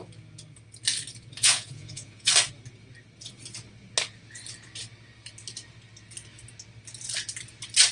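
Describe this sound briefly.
Topps Pro Debut foil card packs being torn open and cards handled.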